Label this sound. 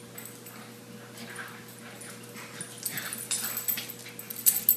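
dog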